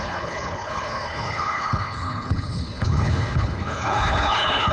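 A volleyball bouncing on a wooden gym floor: a few sharp bounces, the loudest thuds about three seconds in, echoing in a large hall, with players' voices calling out near the end.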